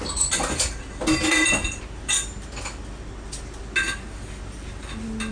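Light taps and clinks of small hard objects being handled, loudest a little under one and a half seconds in, with a short low hum near the end.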